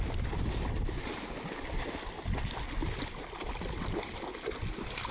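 Water sloshing and small irregular splashes as a dog swims through shallow marsh water, with a low wind rumble on the microphone early on.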